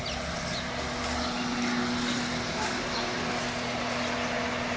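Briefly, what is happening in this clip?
Steady low mechanical hum, as from a running engine or motor, over outdoor background noise.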